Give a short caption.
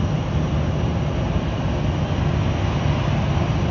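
Steady aircraft noise: a constant drone with a low hum and a thin high whine, unbroken throughout.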